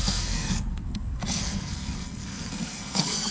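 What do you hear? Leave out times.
Electric motors and gearboxes of a Huina 1580 RC excavator whining under load, their pitch wavering as the arm and bucket strain to lift a big boulder out of the ground.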